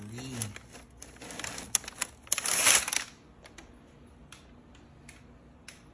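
Clear plastic packaging bags crinkling and rustling as parts are handled inside a cardboard box, with scattered light clicks and knocks; the rustling is loudest about two and a half seconds in, then dies down to quieter handling.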